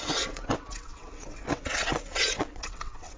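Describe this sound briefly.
Metal spoon scraping and clinking against a stainless steel bowl of dense reshaped ice, mixed with crunching bites of the ice, in quick irregular cracks.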